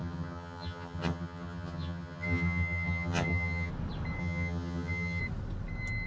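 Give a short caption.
Toyota Alphard power sliding doors being worked.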